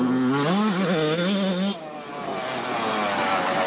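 Dirt bike engine running under throttle, its pitch wavering up and down as the throttle is worked. It gets louder and brighter for about a second, then the sound changes abruptly and the engine note falls steadily.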